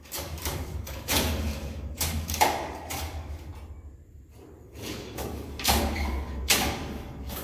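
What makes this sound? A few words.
wood knocks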